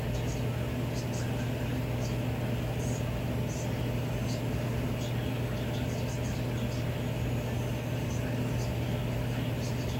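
Miller E2 furnace running in cooling mode: a steady low hum with no change in level, overlaid by faint, irregular light ticks.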